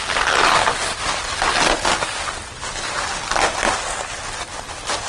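Plastic packing wrap around foam being pulled open and folded back by hand, crinkling in bursts. Two sharp crackles come about three and a half seconds in.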